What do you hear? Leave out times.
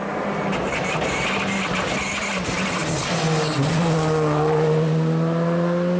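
A Škoda Fabia R5 rally car's turbocharged four-cylinder engine at full throttle. The pitch climbs through each gear and drops at each upshift, several times over. Loud tyre and gravel noise rises as the car passes.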